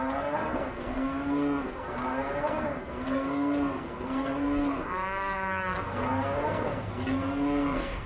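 A rapid string of about ten short cow moos, one after another, each rising and falling in pitch, standing in for spoken lines.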